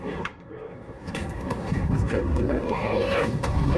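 Murmured voices of a small group over passing car traffic, with a sharp click about half a second in. Near the end, one man's voice rises in a long drawn-out sound.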